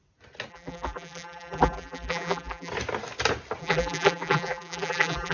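Brown kraft-paper gift bag rustling and crinkling as a hand rummages inside it, with many small irregular taps and clicks, starting about half a second in.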